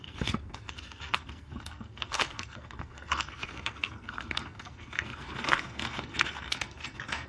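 AirPods Max packaging and headphones being handled by hand: irregular crinkling with light taps and clicks.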